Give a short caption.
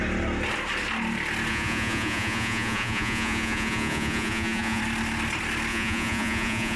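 A 160 kW drum wood chipper running under load and chipping wood logs.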